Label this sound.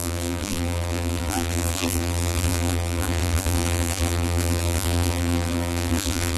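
knife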